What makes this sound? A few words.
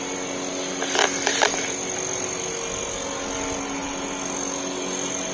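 hum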